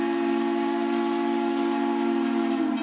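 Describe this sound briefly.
A diesel locomotive passes close by with a loud, even rumble of engine and wheels. After a cut, Wilmington & Western No. 58, a 0-6-0 steam locomotive, approaches working steam.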